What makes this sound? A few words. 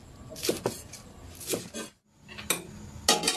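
knife chopping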